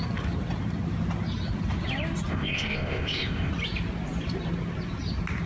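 Small birds chirping a few times over a steady low outdoor hum, with two sharp clicks near the end.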